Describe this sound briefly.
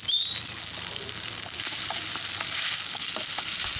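Tomato paste and oil sizzling steadily in a small pan over campfire embers, with a wooden spoon stirring now and then. Birds chirp over it in four short, loud high-pitched bursts.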